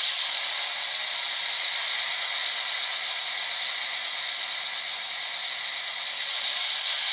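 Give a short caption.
Simulated EMD 567 diesel engine sound from an ESU sound decoder, played through the small speaker of an HO-scale Athearn SD9 model. It is thin, with no bass. A steady hiss swells louder several times, over faint engine tones that shift in pitch.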